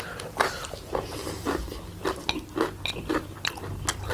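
Close-miked chewing and slurping of instant black bean noodles: an irregular run of short wet mouth smacks and clicks, several a second.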